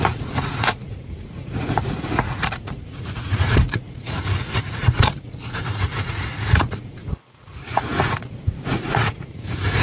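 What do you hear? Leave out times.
Kinetic sand being cut and squished: soft crunching and scraping as a blade slices through the packed sand, with sharp clicks scattered throughout.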